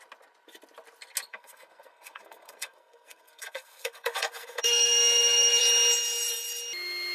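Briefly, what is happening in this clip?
Knocks and scrapes of a 2x8 board being handled on a workbench.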